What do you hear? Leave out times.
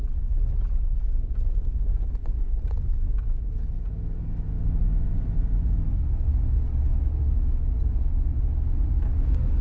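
An SUV driving on the road: a steady low road-and-engine rumble, with a faint hum that shifts in pitch now and then.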